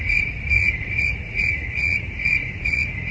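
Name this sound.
insect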